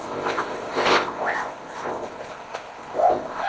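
Bags and their contents being handled and rummaged through: fabric rustling in a series of short noisy strokes.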